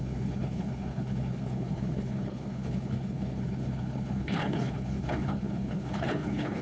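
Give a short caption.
Backhoe loader's diesel engine running steadily as it digs a trench.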